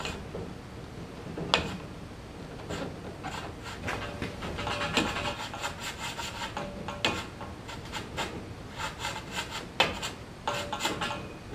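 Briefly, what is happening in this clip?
Aluminium doubler tube on a mandrel being slid back and forth inside an aluminium leading-edge tube.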